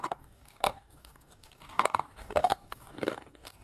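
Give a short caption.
Close-up crunching of broken pieces of dry clay being bitten and chewed: a rapid, uneven run of sharp cracks.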